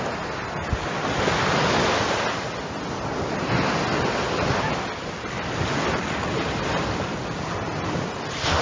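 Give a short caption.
Small waves breaking and washing up a sandy beach.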